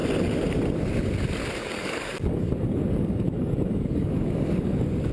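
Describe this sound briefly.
Wind buffeting the microphone during a downhill ski run, a loud, continuous low rumble, mixed with the hiss and scrape of skis over packed snow.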